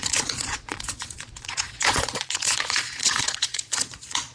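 Pokémon booster pack's foil wrapper crinkling and tearing as it is pulled open by hand: irregular crackles, thinning out for about a second after the first second and picking up again.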